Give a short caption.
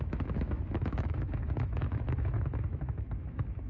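Fireworks going off.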